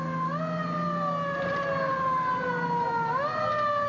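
Fire apparatus siren wailing. Its pitch jumps up quickly and then sinks slowly over about three seconds, twice over, above a low steady drone.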